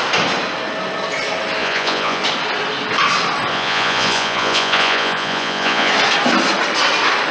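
Car assembly-hall noise: a steady mechanical hum and hiss with scattered metallic clanks and knocks from parts and tools being handled at the line, the sharpest about two and a half seconds in and at the end.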